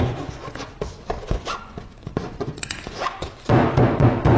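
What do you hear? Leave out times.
Thumps and knocks on the taut fabric skin of a kayak during hand stitching of the deck seam: a single sharp knock.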